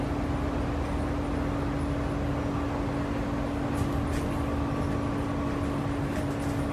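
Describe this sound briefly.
Volvo B7TL double-decker bus's six-cylinder diesel engine running as the bus drives along, heard from inside the lower deck as a steady low drone.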